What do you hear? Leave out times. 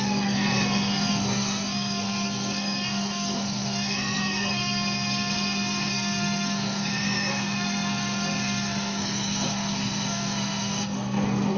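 Electric straight die grinder with a mounted abrasive stone whining at high speed as it grinds a steel shaft turning in a lathe, over the lathe's steady hum.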